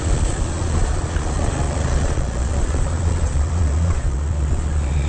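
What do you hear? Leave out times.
Wind buffeting the camera microphone: a steady, fluttering low rumble with hiss above it.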